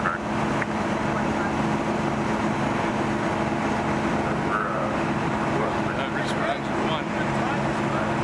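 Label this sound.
fire engine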